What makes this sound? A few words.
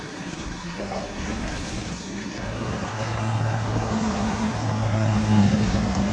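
mechanical hum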